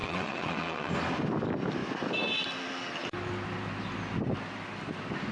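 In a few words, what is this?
car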